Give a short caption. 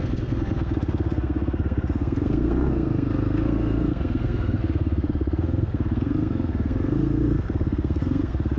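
Engine of an off-road race machine being ridden hard, revving up and down over and over, with frequent short knocks and rattles from the rough trail.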